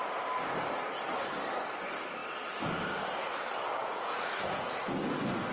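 Radio-control 2WD racing buggies running laps on an indoor carpet track: a steady, fairly faint mix of electric motor whine and tyre noise carried through the hall, with the odd brief tone from a car passing.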